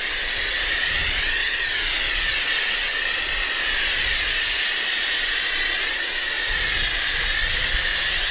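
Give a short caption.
Pressure-washer foam lance spraying thick wash foam onto a car's panels: a steady hiss whose tone wavers gently as the jet sweeps across the bodywork.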